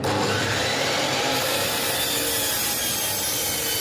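DeWalt miter saw started up about a quarter second in and cutting through a wooden board, running steadily under load.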